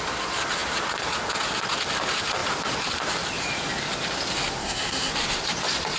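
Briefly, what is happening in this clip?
A small wooden-handled detailing brush scrubbing a foam-covered alloy wheel, with scattered sharp clicks and taps as the brush knocks against the rim and spokes.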